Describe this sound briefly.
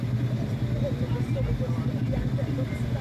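A vehicle engine running close by.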